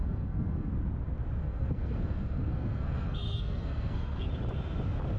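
Steady rumble of wind buffeting the microphone and road noise while travelling in a moving vehicle, with a brief high-pitched beep a little before three and a half seconds in.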